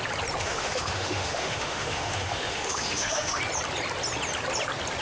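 Steady sound of running water, like a stream, with many short high chirps scattered over it.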